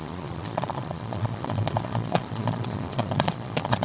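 Car cabin noise while driving: a steady low rumble of tyres and engine, with a few light clicks scattered through it.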